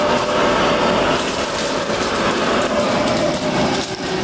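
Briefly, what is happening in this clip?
Makita DUB363 cordless blower-vacuum running in vacuum mode: its fan spins up and winds down briefly.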